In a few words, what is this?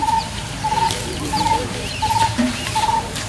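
bird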